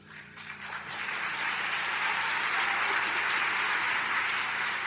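Large audience applauding, building up within about a second and then holding steady.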